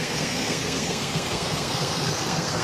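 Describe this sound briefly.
A small mountain stream running over rocks, a steady wash of water.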